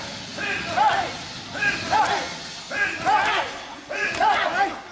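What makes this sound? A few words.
punching bag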